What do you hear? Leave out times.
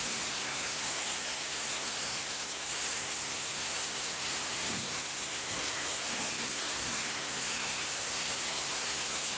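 Heavy downpour: steady hard rain falling on trees, foliage and grass, an even, dense hiss.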